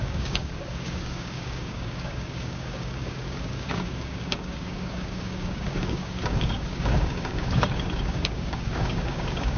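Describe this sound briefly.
Jeep Cherokee XJ running at low speed over a gravel trail, heard from inside the cab as a steady low rumble, with rain on the body and windshield and scattered sharp ticks and knocks.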